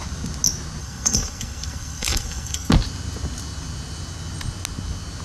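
Latches clicking and the hatch door knocking as a travel trailer's pass-through storage compartment is unlatched and swung open: a string of about seven sharp clicks and knocks, the loudest about one and two and a half seconds in.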